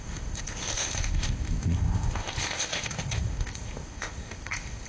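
Clicks, knocks and rattles of an Inno roof-rack kayak lifter bar being handled, with a sharp knock about a second in and a cluster of clicks near the middle, over a low steady hum.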